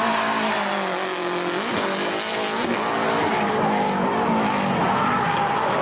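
Nissan Silvia drift cars sliding sideways, their engines revving up and down in quick sweeps over the noise of skidding, squealing tyres.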